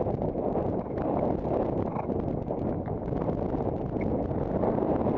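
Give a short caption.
Wind rushing over a helmet-mounted camera's microphone while riding a horse at a canter, with its hoofbeats and tack sounds faint underneath.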